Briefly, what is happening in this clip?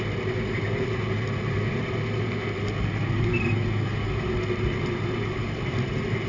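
A 175 hp two-stroke Mercury Sport Jet (XR2 motor on a jet pump) running steadily at low idle speed.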